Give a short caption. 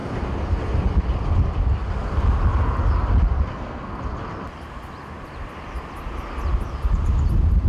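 Wind buffeting the microphone outdoors.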